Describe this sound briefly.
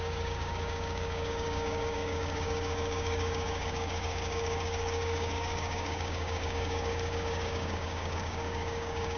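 The 2.25-litre four-cylinder petrol engine of a 1972 Land Rover 88 Series III running steadily at an even speed, with no revving.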